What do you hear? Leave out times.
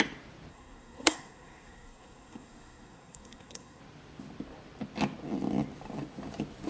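A screwdriver turning the small screws of a switch faceplate into place, with scattered clicks and short scratchy scrapes of metal on the plate.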